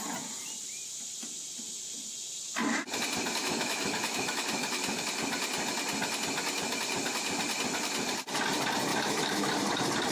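John Deere 530 tractor's two-cylinder engine running with a rapid, even beat. It comes in suddenly about two and a half seconds in, after a stretch of faint hiss.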